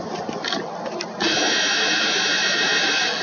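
Camera's power-zoom motor whirring steadily for about two and a half seconds as the lens zooms out, starting and stopping abruptly, with a sharp click just before it starts.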